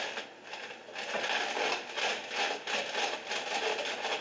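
Dried, microwaved eggshells crunching and crackling inside a plastic zip-top bag as a plastic cup is pressed and rubbed over them, a quick run of scraping crunches about three a second after a short pause near the start.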